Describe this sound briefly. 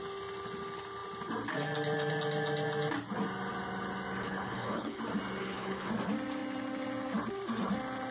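Stepper motors of a homemade CNC router whining as they drive the gantry along roller-chain racks, the tone jumping to a new steady pitch with each move, with short clicks where the moves change.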